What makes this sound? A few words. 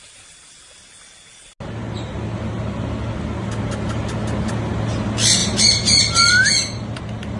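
budgerigar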